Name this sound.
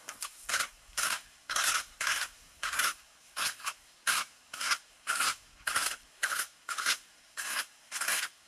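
knocking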